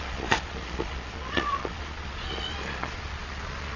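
A cat meowing briefly twice, once about one and a half seconds in and again a second later, over light clicks and rustling from a vinyl sticker sheet being handled and rubbed down onto the board.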